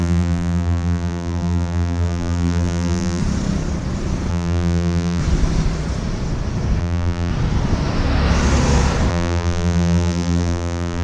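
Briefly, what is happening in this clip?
Road traffic going by: steady engine and tyre noise.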